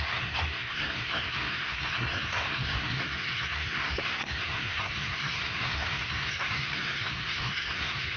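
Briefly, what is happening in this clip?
Steady crackling rustle of kittens' paws scrabbling over a plastic-backed puppy pad in a plastic box, with a few sharp clicks.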